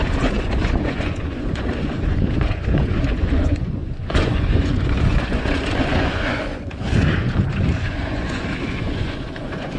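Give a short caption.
Mountain bike riding down a dirt trail: wind buffeting the microphone over the rumble of the tyres, with frequent knocks and rattles from the bike over bumps.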